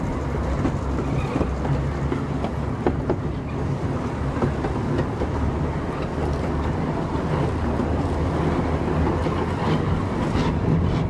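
Small ride-on railway locomotive running steadily with a low engine hum as the train rolls along the narrow track, wheels clattering with scattered clicks over the rail joints.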